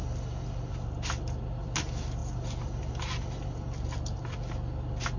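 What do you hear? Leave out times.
Plastic knife and fork cutting chicken in a plastic takeout bowl, giving a scatter of faint short clicks and scrapes over a steady low hum.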